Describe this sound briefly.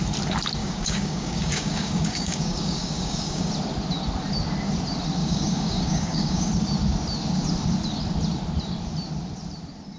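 Songbirds chirping and singing over a steady low outdoor hum.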